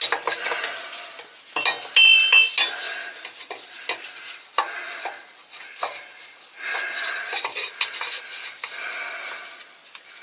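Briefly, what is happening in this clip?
A metal filter wrench clinking, rattling and scraping as it is fitted and worked onto a truck's air dryer filter cartridge, with many sharp irregular clicks and clanks. The cartridge is on too tight for the wrench to turn it.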